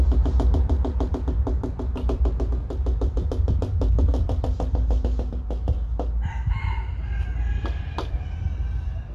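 A rapid, even ticking over a low rumble, which stops about six seconds in, followed by a few short, high animal calls.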